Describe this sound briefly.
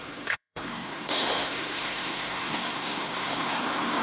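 Liquid egg whites pouring from a carton into a plastic measuring jug.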